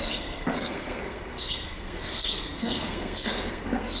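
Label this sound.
bird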